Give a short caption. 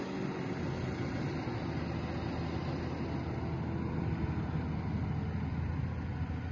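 Caterpillar D6N crawler dozer's diesel engine idling steadily, its level rising and falling over the stretch.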